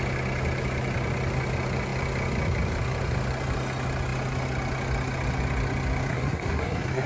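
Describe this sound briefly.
Mercedes-Benz GLK350's 3.5-litre V6 idling with the hood open.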